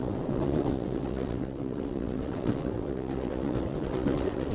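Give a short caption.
Inside an R142A subway car on the move: a loud, steady rumble of wheels on rails and car noise.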